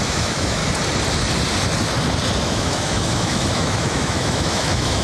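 Steady wind noise on the microphone over waves washing onto the shore.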